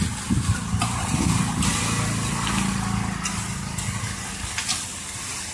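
Chopped kokoreç sizzling in melted butter in clay roof-tile dishes, with a few sharp clicks, over a low steady engine rumble.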